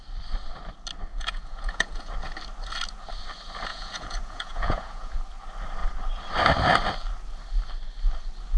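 Wind on the microphone, with light clicks and rattles of a clear plastic tackle box being opened and rummaged through for hooks and lures, and a short burst of rustling handling noise about six and a half seconds in.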